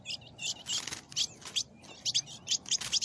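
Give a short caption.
Small songbirds calling: short, sharp, high chirps repeated in quick runs, with brief pauses between runs, over a faint low background rumble.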